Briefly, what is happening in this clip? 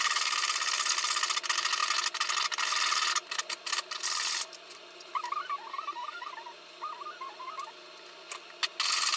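A jeweller's saw cutting sterling silver sheet held against a wooden bench pin, a loud rasping hiss in several long spells broken by pauses.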